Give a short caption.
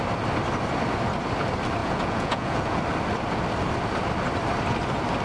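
Scania 112 truck's diesel engine running steadily at road speed in tenth gear, with road and wind noise.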